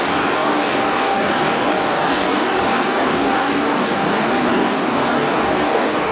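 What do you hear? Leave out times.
Small log-pond boom boat's engine running, its pitch rising and falling as it maneuvers, under a loud steady rushing hiss and a thin steady whine.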